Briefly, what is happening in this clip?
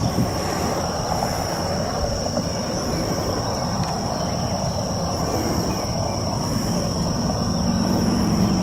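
Insects droning at one steady high pitch, with faint high chirps now and then.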